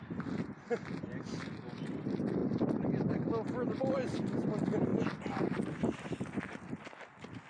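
Hurried footsteps crunching on gravel, with wind noise on the microphone.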